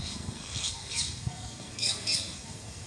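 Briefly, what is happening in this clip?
Parrots and a woodpecker giving repeated bursts of rapid, high-pitched calls: alarm and mobbing calls at land monitors climbing their coconut tree.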